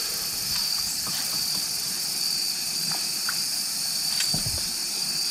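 Steady high insect chorus, crickets chirring continuously. A few faint ticks and one soft low knock come near the end.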